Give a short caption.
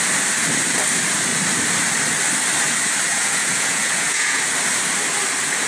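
Heavy rain pouring down in strong wind, a steady loud hiss.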